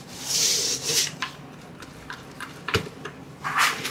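Small paint roller loaded with thinned marble-effect paste rubbing over a rough textured wall, faint: one stroke about half a second in, a few light clicks in the middle, and another stroke near the end.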